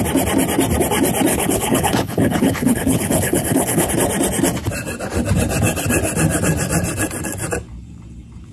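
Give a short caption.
Abrasive hand rubbing, like sanding or filing, in quick back-and-forth strokes.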